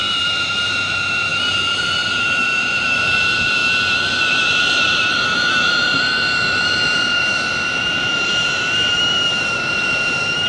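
DJI Avata FPV drone's propellers whining steadily in flight: two high tones, one about double the other, wavering slightly over a steady hiss.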